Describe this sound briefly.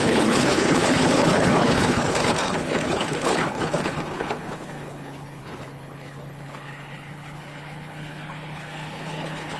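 Moki 250 five-cylinder radial engine of a large-scale RC Lavochkin La-7 warbird running at speed in flight.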